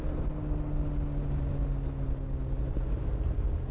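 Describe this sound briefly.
Sport motorcycle's engine heard from onboard while riding, its pitch climbing and falling with the throttle through the bends and dropping sharply a few times, as at gear changes. Heavy wind rumble on the microphone runs underneath.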